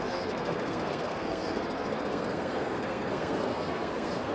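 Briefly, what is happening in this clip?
Steady rushing of a flowing stream over rocks.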